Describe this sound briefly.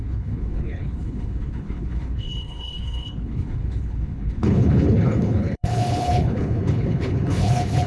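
Train running on the track with its locomotive horn sounded in long, steady blasts over the rumble.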